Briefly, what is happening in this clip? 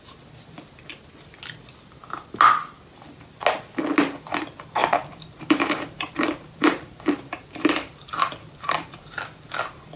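A person biting into and chewing a large lump of chalk.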